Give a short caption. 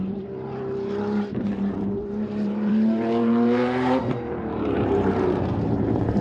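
Jaguar XJS racer's 5.3-litre V12 screaming as it accelerates through the gears. Its pitch climbs.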